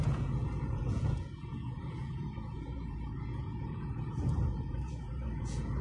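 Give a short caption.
A car's engine and road noise heard from inside the cabin while driving slowly.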